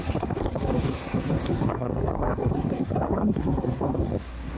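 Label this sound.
wind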